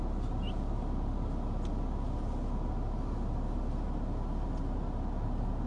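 Steady low rumble of vehicle noise, with a couple of faint ticks.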